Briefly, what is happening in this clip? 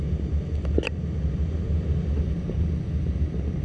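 Steady rumble of air rushing past a two-seat glider's canopy, heard inside the cockpit during a banked turn.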